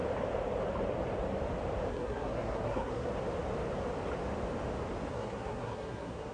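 A steady rushing noise with a low rumble underneath, fading away near the end.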